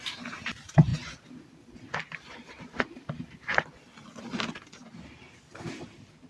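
Hands crushing and squeezing hydrophobic chalk lumps and loose powder in a bowl: irregular soft crunches and crumbling, the sharpest crunch about a second in.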